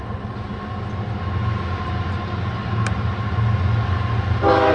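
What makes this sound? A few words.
freight locomotive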